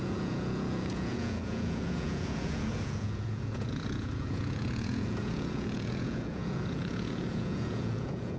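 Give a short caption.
Quad bike (ATV) engine running hard under throttle while riding off-road, its pitch rising and falling as the rider opens and closes the throttle.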